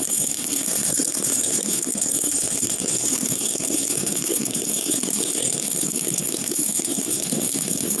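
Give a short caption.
The tiny electric motor and brass flywheel and gear linkage of a steampunk USB-drive model engine running with a fast, even clatter.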